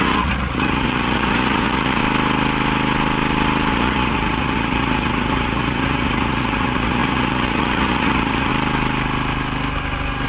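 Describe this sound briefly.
Yamaha XT1200Z Super Ténéré's parallel-twin engine through a LeoVince slip-on exhaust with its dB-killer fitted, pulling the bike uphill.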